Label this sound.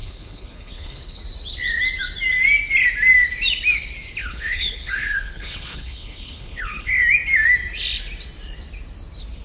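songbird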